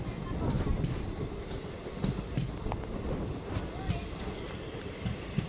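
Passenger train running along the track, heard from the side of the moving coach: a steady rumble of wheels on rail, broken by frequent short, high-pitched metal squeals and occasional clicks.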